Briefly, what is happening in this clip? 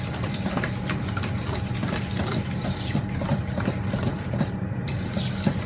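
Wire whisk stirring a thick chocolate mixture in a stainless steel bowl, making irregular scraping and clinking strokes against the metal over a steady low hum.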